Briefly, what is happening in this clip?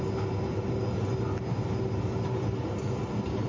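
Automated shrink wrap machine running: a steady mechanical whir and hum from the shrink tunnel and its roller conveyor.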